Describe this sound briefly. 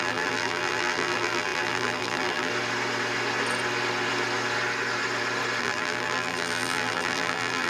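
Drill press running steadily as a twist drill bit is fed into a cast-iron cylinder head casting. The motor gives a constant hum under a grinding cutting noise, with a few faint high squeals now and then.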